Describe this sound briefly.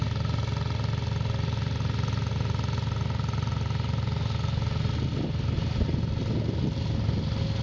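Small ride-on garden tractor's engine running steadily at a constant speed, a low, even engine note throughout.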